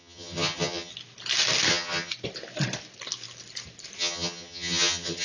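Brown paper wrapping being crinkled and torn open by hand, in irregular crackly bursts.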